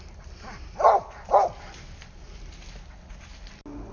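Squirrel dog barking twice at a tree, two short barks about half a second apart: the dog is barking treed, signalling a squirrel up the tree.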